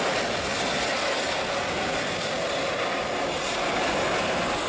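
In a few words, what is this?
jet engine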